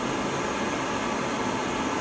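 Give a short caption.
Steady car-cabin noise from the engine, tyres and ventilation fan.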